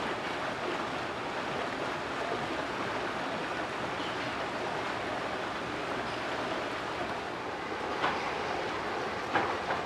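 Steady rush of flowing water in a rock-lined pond, with three short sharp ticks in the second half.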